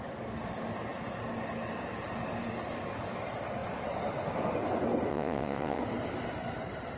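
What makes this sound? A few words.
train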